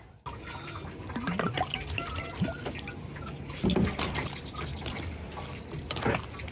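Wooden spoon and wooden fork mashing soft roasted eggplant in an enamel bowl: wet squelching and light scraping, with a louder knock about three and a half seconds in and another a couple of seconds later.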